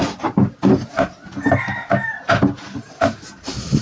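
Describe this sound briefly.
Wooden boards knocked and set down on a workbench, with two brief bursts of a cordless power tool running. A rooster crows in the background.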